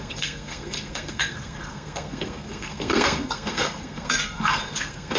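Spoons and a fork clinking lightly against bowls and plates while two people eat, as scattered soft clicks a second or so apart.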